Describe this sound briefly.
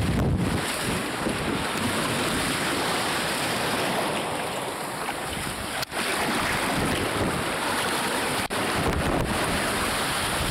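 Sea surf breaking and foaming against shore rocks, a steady loud rush.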